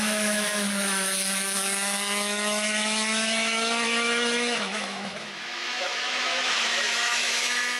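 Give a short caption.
Hill-climb racing cars, an open-wheel single-seater and a sports prototype, driving past one after another with high-revving engines. The pitch climbs and drops with gear changes, and the sound cuts abruptly between passes several times.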